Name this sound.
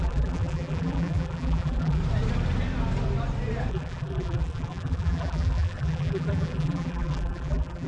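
tuk tuk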